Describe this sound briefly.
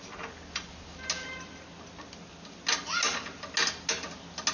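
A metal wrench on nuts, making irregular sharp metallic clicks and clinks as the nuts are worked loose. A few of the clinks ring briefly.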